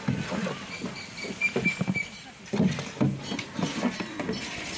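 Indistinct voices with a few knocks and handling noises, the sharpest knock almost three seconds in.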